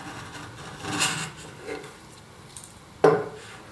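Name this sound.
chisel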